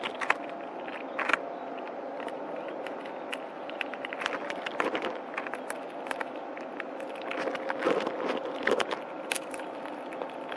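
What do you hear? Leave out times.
Gray squirrel cracking and chewing seeds and rummaging through the seed mix on a feeder tray.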